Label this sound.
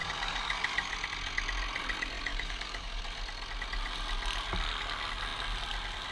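chainsaw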